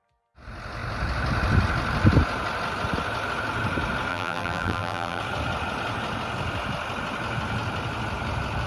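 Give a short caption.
The International TerraStar box truck's MaxxForce diesel, a V8, idling steadily.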